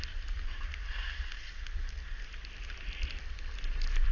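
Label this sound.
skis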